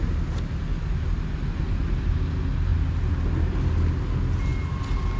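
Trailer-mounted generator set running with a steady low drone. A faint steady high tone comes in near the end.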